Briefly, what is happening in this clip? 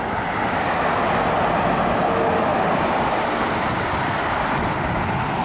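Road traffic on a multi-lane road: tyre and engine noise from cars passing by, swelling and fading several times.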